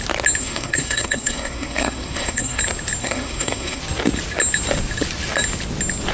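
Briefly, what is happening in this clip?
Sheep grazing close by, heard faintly: many soft clicks and rips of grass being bitten off, with brief high tinkling tones now and then.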